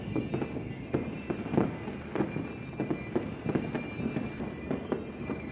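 Fireworks going off in a dense, irregular string of sharp bangs and cracks, about three a second.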